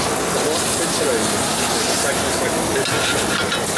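A spatula scraping melted raclette cheese from a hot metal pan onto a plate, with a few short scrapes in the second half, over a steady hiss and murmur of voices.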